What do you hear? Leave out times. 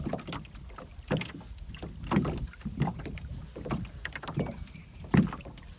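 Water slapping and lapping against the hull of a small anchored boat, with irregular knocks, over wind rumbling on the microphone.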